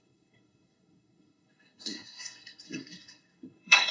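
A drinking glass set down on a wooden floor, with one sharp knock near the end, after a second or so of soft handling noises.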